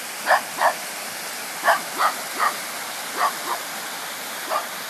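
A dog barking, about eight short barks in pairs and threes, over the steady rush of fast-flowing floodwater in a canal.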